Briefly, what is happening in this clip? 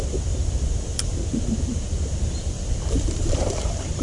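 Wind buffeting the camera microphone in a steady low rumble.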